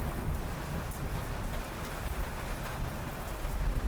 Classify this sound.
Soundscapes > Nature